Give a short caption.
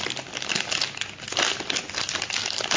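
Packaging handled by hand: a few light rustles and taps.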